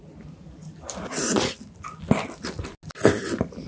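Close-miked bite into and chewing of a soft cream-filled crepe cake. Two loud, wet, noisy bites or slurps come about a second in and again near three seconds, with a sharp wet mouth click between them.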